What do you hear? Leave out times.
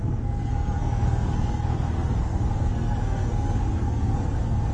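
BMW R 1200 C motorcycle's boxer-twin engine running at a steady cruise, mixed with steady wind rush and a steady mid-pitched tone.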